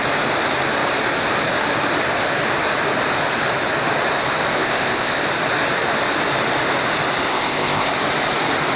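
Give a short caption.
Small mountain waterfall pouring into a pool and stream water rushing over rocks, a steady rush of water.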